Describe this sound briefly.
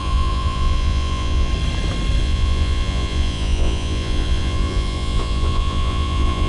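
Fishing boat's engine running, a steady low drone.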